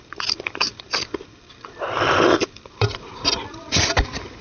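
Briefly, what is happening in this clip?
Close-miked mouth sounds of eating a thick white paste.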